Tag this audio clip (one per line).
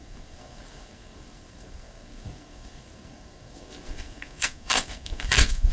tearing
ripping
fabric